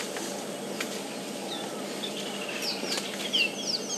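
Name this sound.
kingfisher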